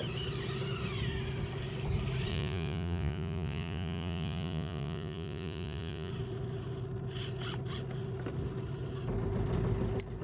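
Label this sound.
outboard motor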